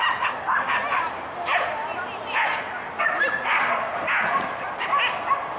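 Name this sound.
dog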